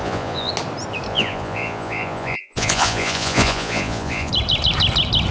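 Woodland birdsong: a small bird repeating short notes, then a quick run of higher notes about four and a half seconds in, over crunching and rustling of dry leaves and twigs underfoot and by hand. The sound cuts out completely for a moment about two and a half seconds in.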